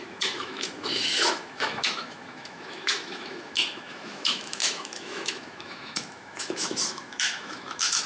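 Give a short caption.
Crab shell being cracked and picked apart by hand: a scattered string of sharp cracks and snaps.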